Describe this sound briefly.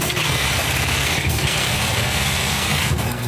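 Steady hiss of a gas burner and rapid bubbling of milkfish simmering in coconut milk in a stainless pot.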